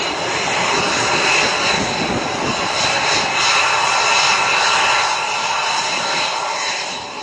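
F-22 Raptors' twin turbofan engines running at low taxi power: a steady jet roar with a whine of several high tones, swelling slightly midway and fading near the end.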